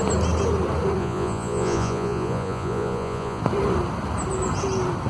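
A flying insect buzzing close by, its pitch rising and falling over and over as it circles. Faint bird chirps come a few times in the background.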